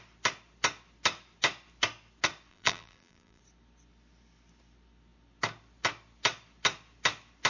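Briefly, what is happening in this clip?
A small hammer tapping lightly on a steel lock part resting on a bench vise's anvil, round-peening it so that the part holds, kept light so the part's round eye does not deform.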